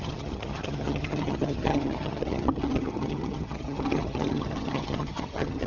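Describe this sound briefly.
Mountain bike being ridden over rough ground: a continuous hum with frequent knocks and rattles from the bike and its tyres.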